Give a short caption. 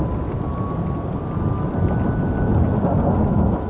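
Thunder over steady rain.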